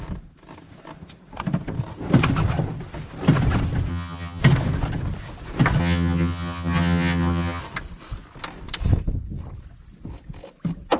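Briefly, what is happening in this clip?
Small tiller outboard motor being pull-started over and over without catching.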